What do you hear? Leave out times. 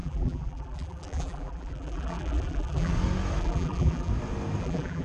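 Wind rumbling over the microphone on a moving vehicle.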